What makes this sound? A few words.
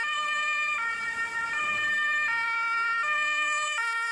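siren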